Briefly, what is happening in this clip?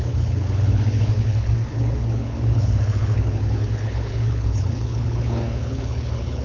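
Biplane's piston engine idling close by, a steady low hum.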